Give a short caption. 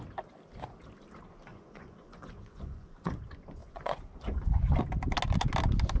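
Sunfish sailboat sitting on the water, with irregular knocks, clicks and small creaks from the boat and its rigging.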